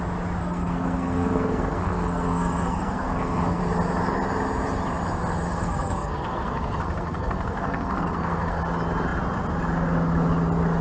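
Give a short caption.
Small electric motor and propeller of a radio-controlled model plane droning faintly overhead, its pitch shifting up and down as the plane circles, over a steady hiss.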